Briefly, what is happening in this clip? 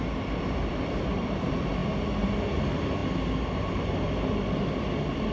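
Madrid Metro CAF Series 3000 train running into an underground station, a steady rumble of wheels under an electric motor whine.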